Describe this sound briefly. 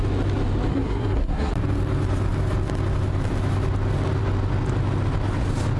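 Car engine running with road and cabin noise, heard from inside the car as it drives.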